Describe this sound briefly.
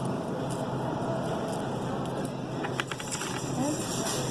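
Steady room noise from the florist's workroom with soft handling sounds, as hands bend and wire the corsage stems.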